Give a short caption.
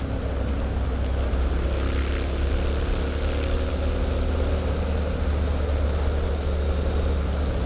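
Triumph Street Scrambler's 900 cc parallel-twin running through an aftermarket Zard exhaust while riding. The engine note rises and falls repeatedly as the bike accelerates and changes gear, with a few sudden drops in pitch, over a heavy low rumble.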